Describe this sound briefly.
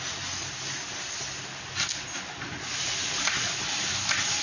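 Kitchen knife cutting a carrot on a plastic cutting board: irregular taps and cuts against the board, over a steady hiss.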